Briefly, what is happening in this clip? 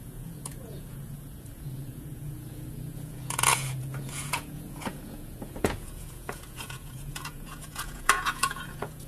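A screwdriver prying at a thin sheet-metal electrical box and the loosened cover and box clanking and scraping as they are handled, in irregular metallic clicks and clatters.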